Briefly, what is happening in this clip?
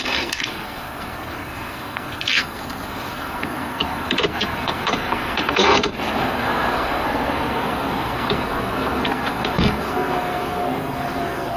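Wood and hard plastic knocking and clattering as a wooden-framed table and a loose board are handled and set down on plastic bins.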